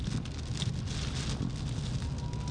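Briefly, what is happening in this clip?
Heavy rain pelting a moving car, heard from inside the cabin: a dense patter of drops hitting the glass and body over a steady low rumble.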